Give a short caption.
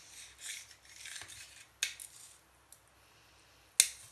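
Kitchen knife cutting a block of fresh chhena on a stainless steel plate.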